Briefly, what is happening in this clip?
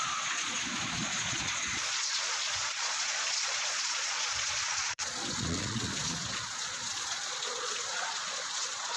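Heavy rain pouring steadily onto a wet paved courtyard, a constant dense hiss of drops.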